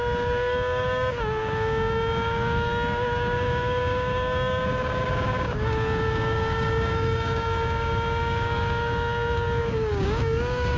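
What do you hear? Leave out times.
Racing motorcycle engine at high revs, heard onboard with wind rush. The revs sag and climb again as the throttle eases off and opens.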